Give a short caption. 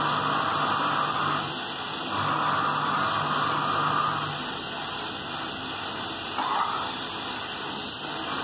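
Gas welding torch flame hissing steadily as it heats the seam of a brass lota being joined.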